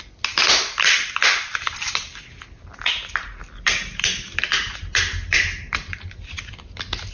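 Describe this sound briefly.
Small plastic containers of craft beads and sprinkles being handled: a string of sharp plastic clicks from lids snapping open and shut, with short rattles of beads and sprinkles shaken out onto slime.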